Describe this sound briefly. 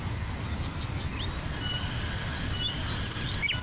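Outdoor ambience.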